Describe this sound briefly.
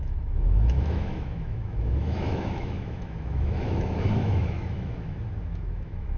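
MAN TGX 33.500's 12.4-litre straight-six diesel running in neutral, heard from inside the cab. It idles steadily with a few brief swells in engine sound.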